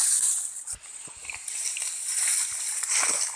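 Water splashing and sloshing as a wire-mesh fish trap is moved in shallow stream water, loudest right at the start. Then quieter rustling with small knocks.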